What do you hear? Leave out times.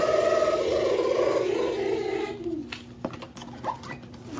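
A recycled-nylon tote bag being handled, its fabric, woven webbing handles and paper tag rustling and rubbing with scattered short scrapes and clicks.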